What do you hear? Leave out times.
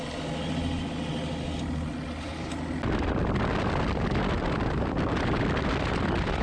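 A bass boat's outboard motor running steadily at low speed.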